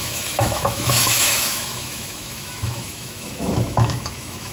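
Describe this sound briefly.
Chicken and vegetables sizzling in sauce in a hot metal pan while being stirred with a wooden spatula.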